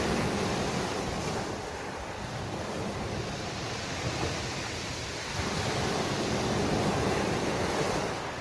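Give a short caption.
Sea surf breaking on a beach.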